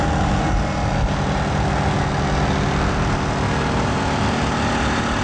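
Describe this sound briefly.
Two inverter generators, a Honda EU2000i and a Predator 2000, running together on their small four-stroke engines, giving a steady, multi-toned drone. It measures about 66 to 67 dBA at 23 feet.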